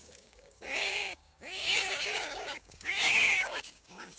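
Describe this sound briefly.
Two domestic cats caterwauling at each other in a standoff: long, drawn-out howls that waver up and down in pitch.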